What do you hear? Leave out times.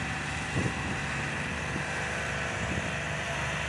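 Diesel engines of a Ford 3610 and a Fiat 640 tractor running together under heavy load as they haul an overloaded sugarcane trolley, a steady engine drone.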